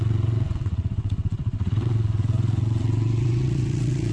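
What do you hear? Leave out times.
Engines running without a break: a utility ATV revving up and down as it drags logs on a tow strap.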